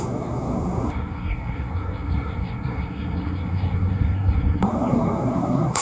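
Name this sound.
rifle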